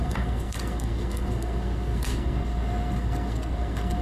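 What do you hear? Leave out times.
A few sharp, faint clicks of rigid plastic trading-card holders being handled, over a steady low hum.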